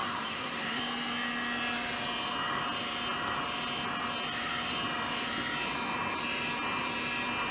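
Hot air gun blowing steadily on the back of a laptop's screen lid: an even rush of air over a constant motor hum, switched off right at the end.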